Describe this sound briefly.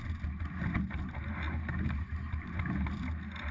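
Steady wind buffeting and water rushing from a camera mounted on a racing double scull under way, with a heavy constant low rumble.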